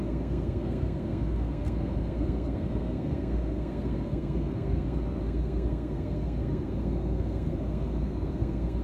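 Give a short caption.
Steady engine and airflow noise inside the cabin of a Boeing 757-200 on descent, heard at a window seat beside the wing.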